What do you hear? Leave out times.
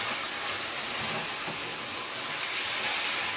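Sliced onions, sweet peppers and tomato sizzling steadily in hot oil in a pan while a spoon stirs them, with a couple of faint taps of the spoon.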